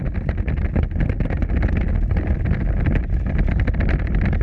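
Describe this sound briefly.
Power Wheels ride-on toy car driving over concrete and cracked pavement: a loud, steady drone from its drive, with the hard wheels rumbling on the rough surface.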